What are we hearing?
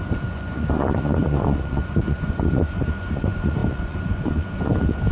Sound effects > Vehicles
Chappy Ferry Ride
The Chappy Ferry taking passengers and vehicles across the bay from Edgartown on Martha's Vineyard over to Chappaquidick island. The same (or similar) ferry that is seen in the classic 1975 film "Jaws".
island, motor